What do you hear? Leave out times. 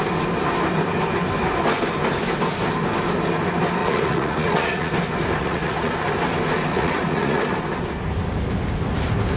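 Electric tram running along its rails, with scattered clicks from the wheels and track.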